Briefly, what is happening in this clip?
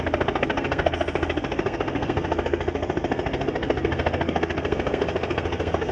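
Light helicopter flying in and hovering low over the ground, its rotor beating steadily over the engine's drone.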